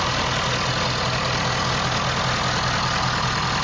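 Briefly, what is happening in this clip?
2011 Ford F-250 Super Duty's engine idling steadily and smoothly, heard from in front of the open hood.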